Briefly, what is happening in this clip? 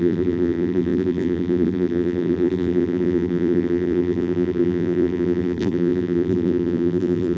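Jet airliner taxiing, heard from inside the passenger cabin: a steady low engine hum with two held tones.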